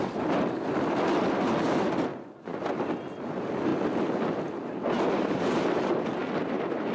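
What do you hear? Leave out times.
Strong wind buffeting an outdoor camera microphone.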